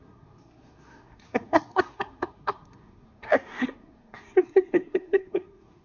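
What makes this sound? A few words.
laughter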